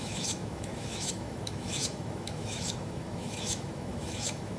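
Hand file scraping back and forth along the edge of a two-blade broadhead in faint, quick strokes, about two a second, sharpening the blade and working the wire-edge burr off.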